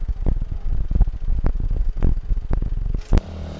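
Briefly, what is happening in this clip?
Wind buffeting the microphone: a loud, gusty low rumble with scattered sharp knocks.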